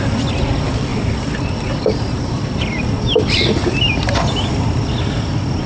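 Two sharp knocks of wooden beehive parts, a box and frames being handled with a hive tool, about two seconds and three and a half seconds in, over a quiet outdoor background with short bird chirps.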